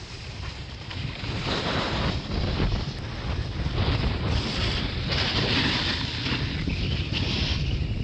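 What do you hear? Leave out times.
Wind rushing over the microphone of a camera carried down a ski slope, mixed with snowboard edges scraping across packed snow. The noise swells in several louder surges.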